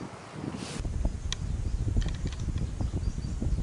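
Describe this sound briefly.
Outdoor ambience among trees.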